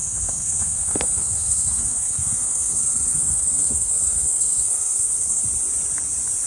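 Steady, high-pitched chorus of summer insects, a continuous shrill hiss without pauses, over a faint low rumble.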